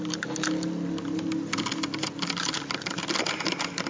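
Quick, irregular small clicks and taps of a micro Phillips screwdriver driving a screw into a laptop's hinge area, with plastic keys and case parts clicking under the hands; the clicking grows busier about halfway through.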